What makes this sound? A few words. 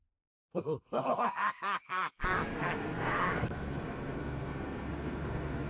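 truck cab noise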